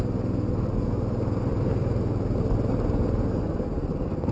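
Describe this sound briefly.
Baja 200 dirt bike's engine running while being ridden.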